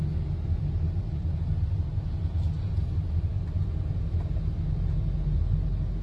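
Steady low rumble of a car driving slowly, heard from inside its cabin: road and engine noise with nothing above it.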